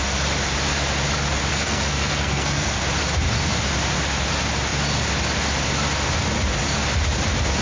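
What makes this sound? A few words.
air bike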